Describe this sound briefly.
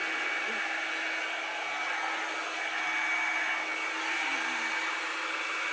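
Revlon One Step hot-air drying brush running steadily while drying hair: an even blowing rush with a constant-pitch whine from its motor.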